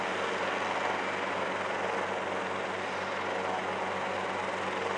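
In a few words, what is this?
helicopter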